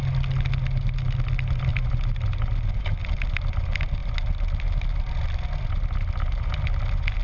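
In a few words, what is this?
motorcycle engine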